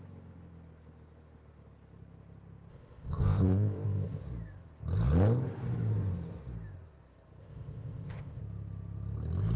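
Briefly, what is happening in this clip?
Mercedes W220 S320's 3.2-litre V6 through a MEC Design 'Earthquake' aftermarket exhaust, revved at standstill in repeated quick throttle blips, each rising and falling in pitch.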